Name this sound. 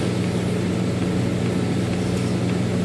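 machine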